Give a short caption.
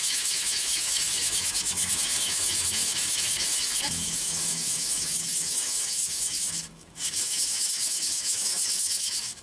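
A metal sewing-machine thread-tension disc rubbed by hand in circles on fine 360-grit sandpaper for metal: a loud, steady, fast scratchy rasp.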